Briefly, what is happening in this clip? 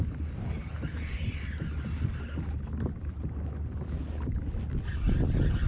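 Wind rumbling on the microphone, with water lapping and splashing against a kayak's hull.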